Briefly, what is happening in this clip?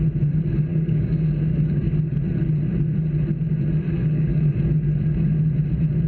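Steady low drone of travel noise from a vehicle moving along a street, picked up by a camera riding on it, holding one pitch throughout.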